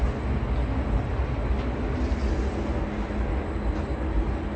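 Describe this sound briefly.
Steady low rumble inside an enclosed Ferris wheel gondola, with a few faint clicks.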